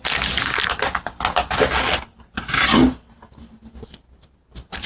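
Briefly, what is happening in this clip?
Parchment paper rustling and crinkling as it is folded and creased by hand around craquelin dough and rolled over with a wooden rolling pin.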